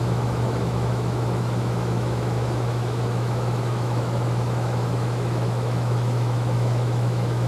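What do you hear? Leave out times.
Steady low hum over a constant rushing water noise, the sound of a fish tank's pump and aeration running.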